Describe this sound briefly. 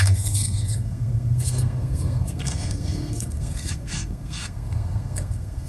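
Fingers unscrewing the cap of a Waterman 52V fountain pen from its threaded barrel: faint rubbing and scattered small clicks.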